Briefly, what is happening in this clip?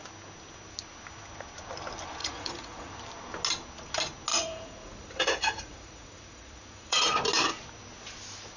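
A metal fork clinking and scraping against a stainless steel bowl of chicken pieces in coconut milk. The clinks come in short clusters.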